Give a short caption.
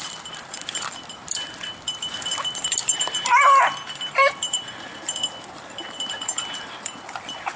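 Beagle baying.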